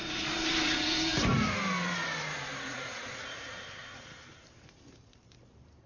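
A canister vacuum cleaner runs with a steady hum, then a sudden clunk about one and a half seconds in, after which the motor winds down with a falling whine and fades out: the vacuum has choked on something it sucked up and stalls.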